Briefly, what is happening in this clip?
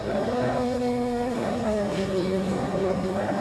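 Home-built electric RC airplane in flight, its motor and 5-inch propeller buzzing over a steady rushing noise.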